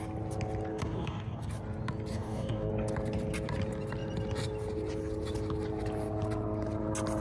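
A basketball bouncing on a concrete court, sharp irregular thuds over a steady hum. Near the end a louder, brief sound rises out of the hum.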